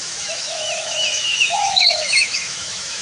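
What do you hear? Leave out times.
Spotted dove cooing in short low phrases.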